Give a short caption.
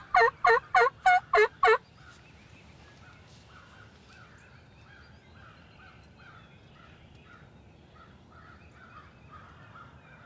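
A turkey hunter's mouth-blown call, used to make roosted birds answer.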